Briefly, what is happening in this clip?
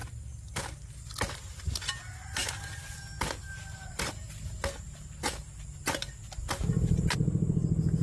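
Repeated chopping strokes.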